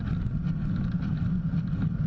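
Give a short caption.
Steady rumble and rushing wind noise from a mountain bike rolling along a dirt trail, picked up by a camera mounted low beside the front tyre.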